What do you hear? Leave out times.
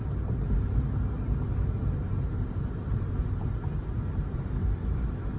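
Steady low rumble of a car's engine and running gear, heard from inside the car's cabin.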